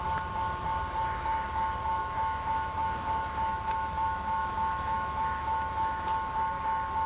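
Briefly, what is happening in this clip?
Sri Lanka Railways S8 diesel multiple unit idling.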